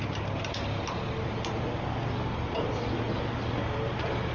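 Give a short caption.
Light metal clicks and taps from a trailer trimmer rack's clamp hardware being worked and snugged by hand.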